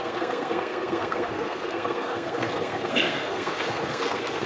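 Small moorland stream trickling steadily over grass and stones, a light, even running-water sound.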